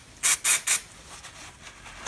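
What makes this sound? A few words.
aerosol spray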